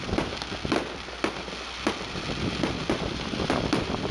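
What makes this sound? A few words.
fireworks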